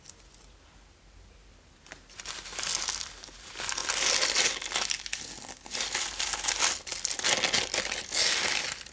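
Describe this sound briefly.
Thin plastic bags crinkling and tearing as hands open them and squeeze out beads and clay, in three long spells of rustling with short quiet gaps between.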